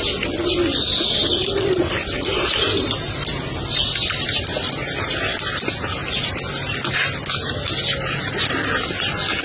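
A dove cooing over and over: low, soft coos that rise and fall, about one a second. Underneath are chewing sounds and a few sharp clicks.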